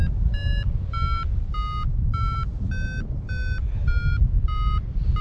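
Paragliding variometer beeping in a steady run, about ten short beeps roughly 0.6 s apart, each a little higher or lower in pitch than the last: the climb tone that signals rising air. Under it, a loud low rush of wind on the microphone.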